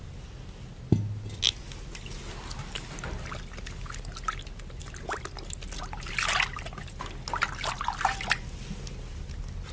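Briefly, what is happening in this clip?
Water splashing and sloshing in a metal basin as raw lamb liver, heart and kidney are rinsed by hand.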